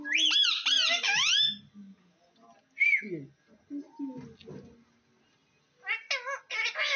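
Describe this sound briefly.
Rose-ringed parakeets (Indian ringnecks) squawking in a series of short bouts.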